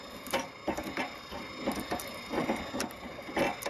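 Small metal wrenches clicking and scraping against a 3D printer's hotend as a brass nozzle is tightened into the heated heater block: a run of irregular sharp clicks over a faint steady hum.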